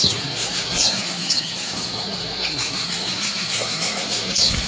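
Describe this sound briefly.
Small white-eyes calling with short, high chirps scattered throughout, over a steady high-pitched hum.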